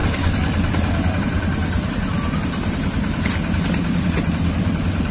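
A steady low engine hum, as of a motor idling, over a faint hiss.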